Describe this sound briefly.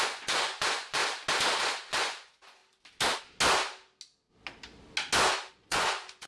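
Semi-automatic pistol shots in an indoor range.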